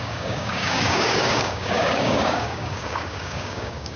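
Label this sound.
waves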